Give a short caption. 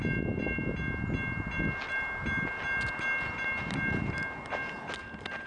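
Railway level-crossing warning bells ringing steadily with the boom gates down, signalling an approaching train. Irregular low rumbles sound underneath.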